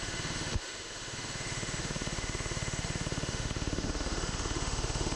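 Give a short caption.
Ultrasport 496 light helicopter running on the ground with its rotors turning: a steady engine and rotor drone with several whining tones that drift in pitch.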